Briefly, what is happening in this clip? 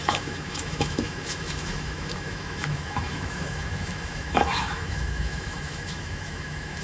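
Wooden spoons turning blanching shepherd's purse greens in a pan of hot water.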